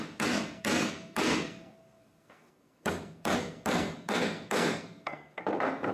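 Hammer driving nails into a wooden board: four sharp blows about half a second apart, a pause of over a second, then another run of about five blows and a few lighter taps near the end.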